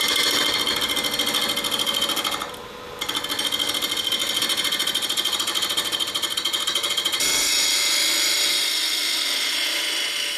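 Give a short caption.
Wood lathe running while a gouge cuts into a spinning manzanita burl: a steady hissing scrape of the cut over the machine's hum.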